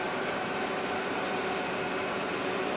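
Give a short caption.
A John Deere combine running steadily while harvesting wheat, heard from inside the cab: a constant engine and machinery drone with a steady whining tone.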